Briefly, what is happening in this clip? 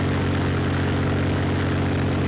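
The Voodoo P-51 Mustang's Merlin V-12 engine running steadily on the ground, turning the propeller.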